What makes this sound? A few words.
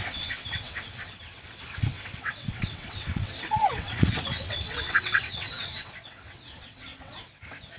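birds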